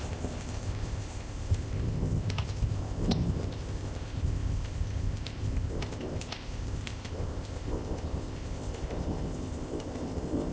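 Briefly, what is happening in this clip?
Steady rain falling, with scattered ticks of drops and a low thunder rumble that swells and fades a few times.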